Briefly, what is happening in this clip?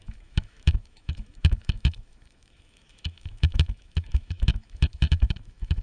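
Skis turning through deep powder snow, heard on an action camera.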